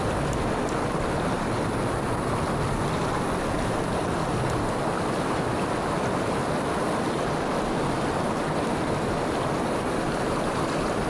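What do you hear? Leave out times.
River current rushing steadily.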